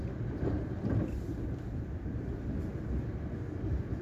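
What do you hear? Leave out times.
Siemens Nexas electric suburban train running at speed, heard from on board: a steady low rumble of wheels on rail, with a few separate knocks and clunks along the way.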